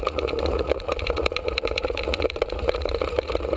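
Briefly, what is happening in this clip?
Mountain bike rolling fast down a dirt trail, heard through a GoPro mounted on the bike: a steady, loud rumble of wind and tyre noise with constant rattling.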